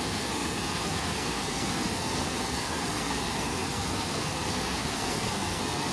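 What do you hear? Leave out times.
Waterfall cascading down rock ledges.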